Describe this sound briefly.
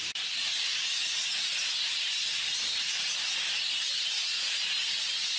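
The massed chatter of many budgerigars in a breeding room, blending into a steady, hiss-like wash.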